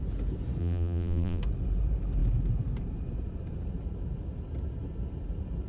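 Steady low rumble of a car's engine and road noise heard from inside the cabin as it rolls slowly along a snowy street, with a couple of faint clicks.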